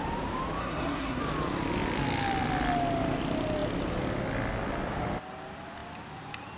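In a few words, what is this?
traffic siren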